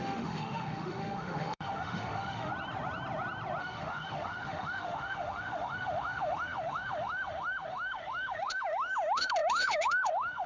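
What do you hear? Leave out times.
Emergency vehicle siren wailing in a fast, even up-and-down yelp.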